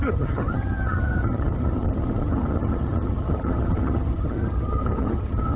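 Luge cart rolling fast down a concrete track: a steady rumble of the wheels on the surface, with wind buffeting the microphone. A couple of faint, brief high tones sound about half a second in and again near the end.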